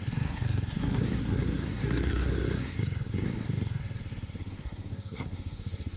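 Small motor scooter engine running, swelling briefly as it is nudged into a parking space and then settling to an idle.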